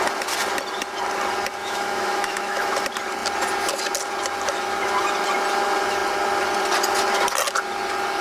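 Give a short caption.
A sharp metal tool scraping at the edge of a RAM stick's circuit board and its gold-plated connector fingers, in many quick scratchy strokes. A steady hum runs underneath.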